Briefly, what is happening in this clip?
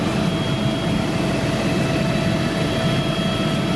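Helicopter in flight heard from inside the cabin: loud, steady engine and rotor noise with a constant whine over it.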